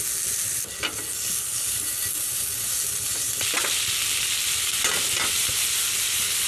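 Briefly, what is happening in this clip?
Bacon sizzling and frying in a hot grill pan on a wood stove, a steady hiss broken by a few sharp clicks as the pan and bacon are handled.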